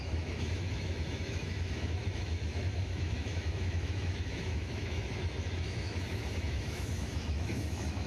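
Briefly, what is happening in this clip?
Freight train hauled by an electric locomotive rolling along the line.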